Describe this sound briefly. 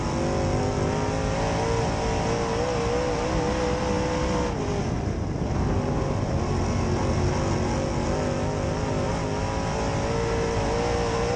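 Dirt-track race car's V8 engine at racing speed, heard from inside the cockpit.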